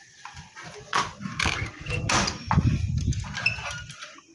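A wooden door with a brass lever handle being unlatched, opened and passed through: several sharp clicks and knocks, the loudest a little after the middle.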